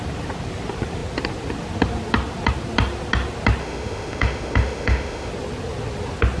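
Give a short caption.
A machete knocking on the top of a wooden stake to drive it into the ground.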